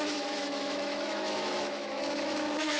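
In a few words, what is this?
race car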